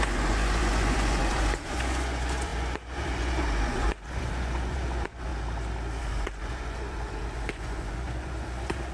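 Bulldozer's diesel engine running steadily, with a sharp click or clank about every second and a bit from about one and a half seconds in.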